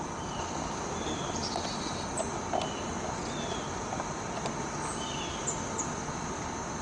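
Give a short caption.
Insects chirping.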